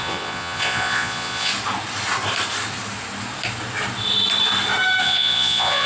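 Kitchen knife slicing a cucumber into rounds on a wooden chopping board, each cut ending in a sharp tap of the blade on the board, about one a second. A high, steady whistling tone rises in the background over the last second and a half.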